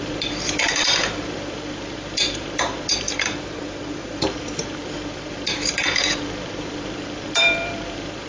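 A metal fork taps and scrapes in short, scattered clinks as tofu cubes are lifted off a plate with it. Near the end one sharper clink rings briefly as the fork touches a glass bowl.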